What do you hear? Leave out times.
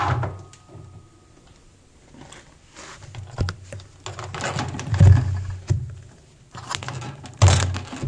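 Screwdriver prying and scraping at a washing machine's rubber door seal and its wire spring clamp, with irregular knocks, clicks and clunks against the plastic and metal of the drum front.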